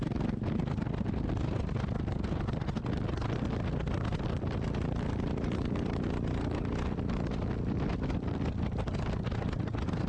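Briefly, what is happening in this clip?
Yamaha XT660X's single-cylinder four-stroke engine running at a steady speed, its exhaust heard loud and close from a camera mounted by the exhaust.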